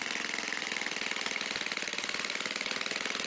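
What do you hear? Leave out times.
Small engine of a 1950s Roto-Ette tiller running steadily under load, with a rapid even firing rhythm, as its tines dig through the soil.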